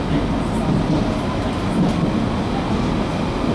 South Woodford, London, UK - Central Line - South Woodford station to Woodford station.
Central Line underground train (tube train) travelling between South Woodford station and Woodford station. Driver announcements etc.